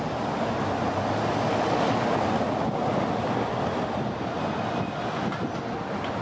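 Steady street traffic noise, with a car passing close by near the end.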